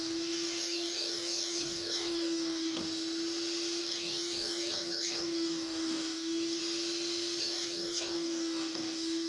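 Fabric extraction machine's vacuum motor running with a steady whine and airy hiss, as its upholstery wand sucks shampoo solution back out of a fabric partition panel.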